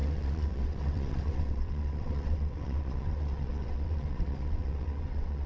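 Steady low rumble of road and engine noise inside a Suzuki Grand Vitara's cabin as the SUV slows from about 85 to 68 km/h, with a faint steady high tone above it.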